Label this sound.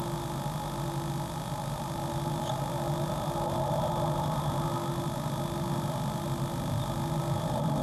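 hum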